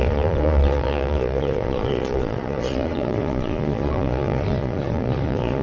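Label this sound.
bird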